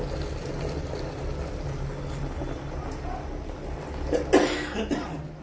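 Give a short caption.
Waste water from a water-treatment plant's flush running out of a drain hose into a bucket of foamy water, over a steady low machine hum.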